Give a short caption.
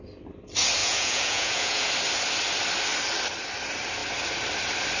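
A few clinks of a spatula against the pan.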